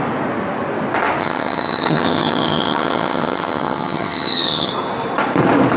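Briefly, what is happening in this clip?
Distant aerial fireworks bursting, with scattered booms that echo.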